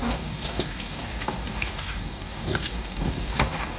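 Bare hands rubbing a wet seasoning paste into raw chicken pieces: irregular wet squishing with small sticky smacks and clicks.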